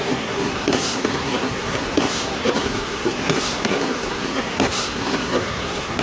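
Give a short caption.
Uni-Ball Vision RT 0.6 mm rollerball pen scratching on paper.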